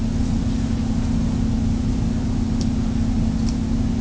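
A steady low hum with background hiss, and a few faint soft ticks about a second in, near three seconds and near the end.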